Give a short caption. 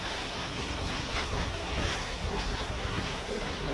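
Molten lava of a lava lake churning and splashing against its crust: a steady rushing noise, mixed with wind on the microphone, with faint crackles now and then.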